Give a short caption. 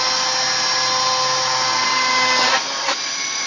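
Snik mill's 10 hp electric chainsaw cutting through a pine log, a steady high whine of motor and chain.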